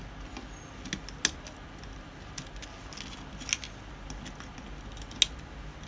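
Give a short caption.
Metal tweezers clicking and scraping on a keypad's metal plate as old, torn rubber seal pieces are picked off: scattered, irregular clicks, a few sharper than the rest.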